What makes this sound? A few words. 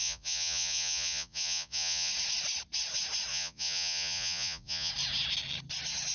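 coucal chick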